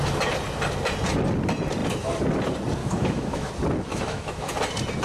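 Passenger coaches rolling past close by, the steel wheels rumbling on the rails and clicking and knocking irregularly over the track joints.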